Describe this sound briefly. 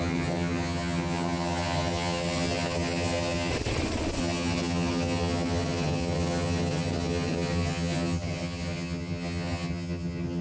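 Fire department rescue helicopter.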